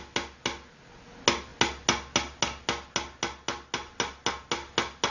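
Hammer tapping a small pin into the rear main bearing cap of a Ford 396 FE engine, driving it in to wedge the rear main seal tight. Quick, light, even taps about four a second, with a short pause about half a second in.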